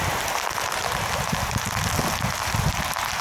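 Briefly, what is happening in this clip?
An EN57 electric multiple unit passing at a distance: a steady rushing noise with low rumble and many irregular sharp clicks.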